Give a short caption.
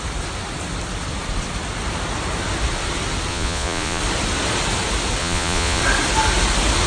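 Hurricane rain and gusting wind.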